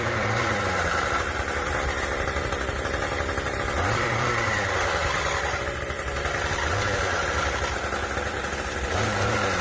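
Troy-Bilt TB80EC 27cc two-stroke string trimmer engine running, its revs rising and falling several times as the throttle is blipped. The engine runs but the trimmer head is not spinning at all: a fault in the gear head.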